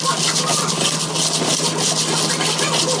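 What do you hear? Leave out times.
Plastic-gloved hand squeezing and crushing a block of firm tofu in a bowl.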